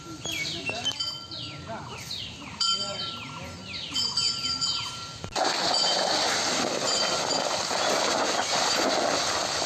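Birds calling with repeated high whistles that fall in pitch. About five and a half seconds in, a sudden change to a louder, steady scraping rustle: a whole banana tree trunk with its dry leaves being dragged along a stony dirt path by an elephant.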